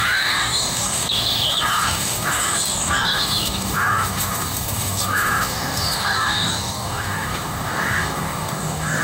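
Crows cawing faintly in the distance, about ten short harsh caws spread unevenly, with faint chirps of smaller birds above them.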